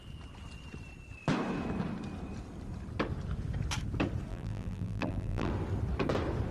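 Aerial fireworks bursting over water: a loud bang about a second in, then a quickening series of sharp bangs and pops. A thin firework whistle slowly falls in pitch and fades out about two and a half seconds in, over a steady low rumble.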